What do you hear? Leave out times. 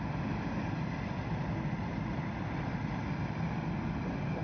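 Steady drone of parked airliners and ground service equipment on an airport apron at night: a low rumble with a constant high whine over it.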